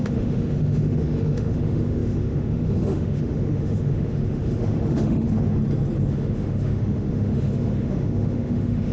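SNCF passenger train running along the track, heard from inside the carriage: a steady low rumble from the wheels and a constant hum, with a few faint clicks from the rails.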